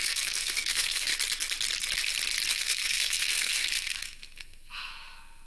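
Cocktail shaker with ice shaken hard, a fast, even rattle of ice against metal. Near the end the rattle stops and a short ringing, glassy tone follows.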